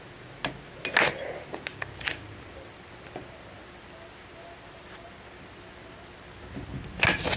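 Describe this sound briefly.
Scattered sharp clicks and light taps from a metal weeding hook picking cut heat transfer vinyl off its carrier sheet on a wooden tabletop.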